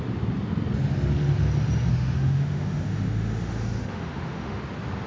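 Street traffic noise, with a vehicle engine's low hum standing out from about a half to three and a half seconds in.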